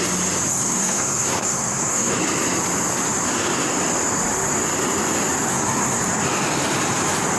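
Steady, high-pitched insect chorus, a continuous unbroken drone.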